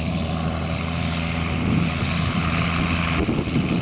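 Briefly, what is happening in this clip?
John Deere 7810 tractor's six-cylinder diesel engine running steadily under load while pulling a reversible plough.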